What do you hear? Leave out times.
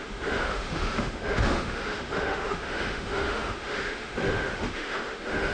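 Mountain bike riding a forest trail: tyres rolling over dirt and roots with a steady rough rumble, and frequent knocks and rattles from the bike over bumps.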